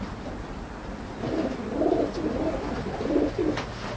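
Pakistani teddy pigeons cooing: a run of several low cooing phrases beginning about one and a half seconds in, with a single short click near the end.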